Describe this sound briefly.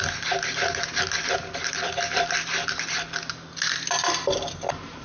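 A vegetable peeler scraping down carrots in quick, repeated strokes.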